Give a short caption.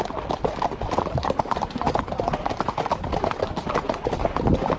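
A ridden horse's hooves clip-clopping steadily along a muddy dirt track, heard up close on the horse, with indistinct voices of other riders underneath.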